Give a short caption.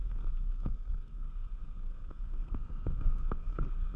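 Mountain bike riding fast down a hard-packed, very bumpy gravel trail: a constant rumble of tyres on the ground and wind on the camera microphone, with frequent sharp knocks and rattles as the bike hits bumps, even with front suspension.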